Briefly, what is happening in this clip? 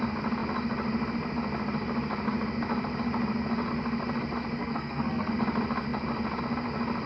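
Watch cleaning machine running: its small electric motor hums steadily while spinning a basket in a jar of liquid.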